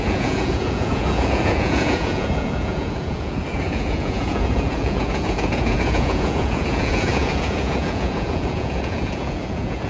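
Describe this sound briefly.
Norfolk Southern freight train of auto racks and mixed freight cars rolling past: a continuous rumble of wheels on rail that swells and eases as the cars go by.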